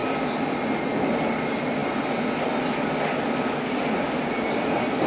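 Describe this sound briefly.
Cabin sound of a London Underground S Stock train running between stations: a steady rumble of wheels on rail.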